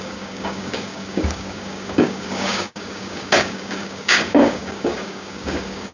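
Cornbread patties frying in hot oil in a cast-iron skillet, a steady faint sizzle, broken by several sharp knocks and clicks of kitchen things being handled.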